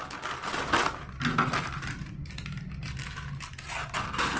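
A plastic snack packet crinkling and crackling as hands handle it, then scissors snipping across the top of the packet near the end.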